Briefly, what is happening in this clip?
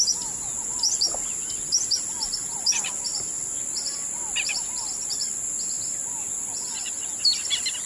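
Woodland birds chirping and calling in short notes, over a steady high-pitched whine.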